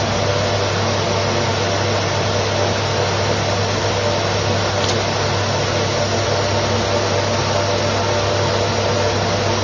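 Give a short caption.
Steady fan-like hiss with an electrical hum underneath, unchanging throughout.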